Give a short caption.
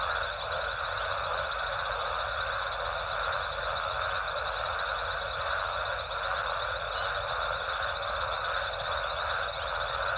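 Dense night chorus of frogs calling continuously, with a steady high-pitched trill running over it.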